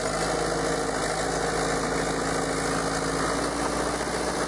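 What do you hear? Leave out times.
1974 Hymac 570 tracked excavator running steadily while digging.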